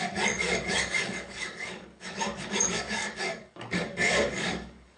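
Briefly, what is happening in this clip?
Hand hacksaw sawing into the metal body of a cheap padlock held in a vise, cutting into the pin side to reach the springs: quick, even back-and-forth strokes.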